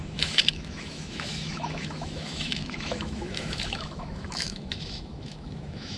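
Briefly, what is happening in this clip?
Handling noise of a fly rod and line as line is pulled and stripped by hand: soft rustles and small clicks.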